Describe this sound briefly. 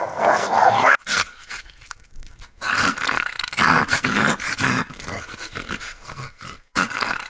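Dachshund puppies growling and yipping in play while mouthing at a person's foot.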